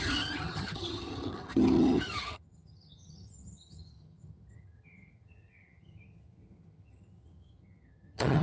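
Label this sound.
steam cleaner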